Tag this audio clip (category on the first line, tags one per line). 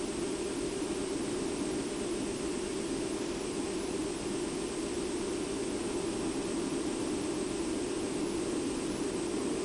Soundscapes > Nature
artistic-intervention
sound-installation
raspberry-pi
nature
weather-data
field-recording
natural-soundscape
alice-holt-forest
soundscape
phenological-recording
Dendrophone
data-to-sound
modified-soundscape